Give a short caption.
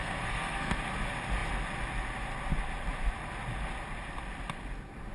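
Steady rushing hiss of skiing fast through powder snow: wind on the camera microphone mixed with skis sliding through the snow, swelling and easing with the turns, with a few faint clicks.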